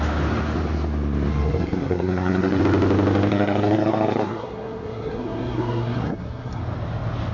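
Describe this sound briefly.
Scania 164 580's V8 diesel on open pipes, pulling away under load.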